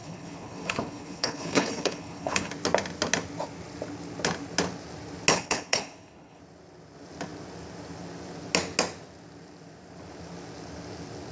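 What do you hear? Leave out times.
Wooden spatula knocking against a nonstick frying pan of fried rice.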